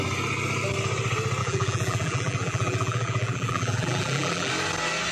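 KTM RC 125's single-cylinder four-stroke engine idling steadily, with a brief change in engine speed near the end.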